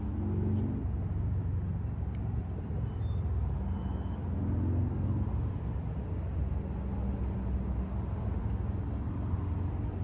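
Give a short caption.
Steady rumble of road traffic, with car engines swelling a few times as vehicles pass.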